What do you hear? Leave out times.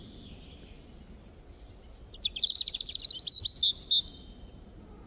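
Songbirds chirping and calling.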